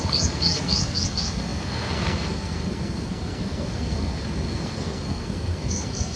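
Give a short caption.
Steady low rumbling noise, like wind buffeting the microphone.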